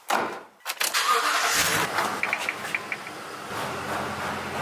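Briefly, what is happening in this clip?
A bunch of keys jangling and clinking as it is picked up and handled.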